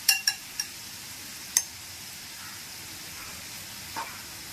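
Marinated chicken pieces sizzling in butter in a frying pan, a steady faint hiss. Several sharp clicks in the first two seconds, and a softer one about four seconds in, as a utensil taps the pan while the last pieces are laid in.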